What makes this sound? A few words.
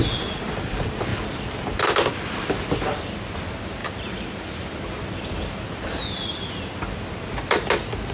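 bird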